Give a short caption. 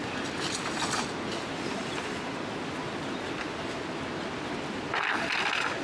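Wooden poles and planks knocking and clattering as they are handled and set against a shelter. Three short bursts of knocks.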